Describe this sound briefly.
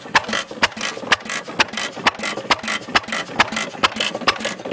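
1914 Friend stationary engine, throttle governed, running slowly at a steady speed: an even, regular beat of sharp strokes that keeps up without change.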